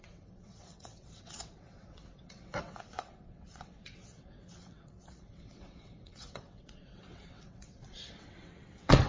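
Knife slicing through pig skin and fat as the skin is peeled back from a raw pork leg: faint, scattered clicks. One loud thump comes near the end.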